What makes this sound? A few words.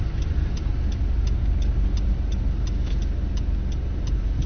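car engine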